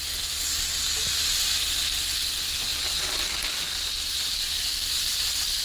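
Ground-chicken burger patties sizzling in an oiled cast-iron skillet, the frying growing louder as more patties are laid into the pan.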